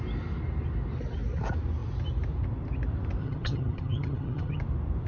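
Young chicks peeping faintly in short, scattered chirps, with a few sharp clicks, the loudest about one and a half seconds in, over a steady low background rumble.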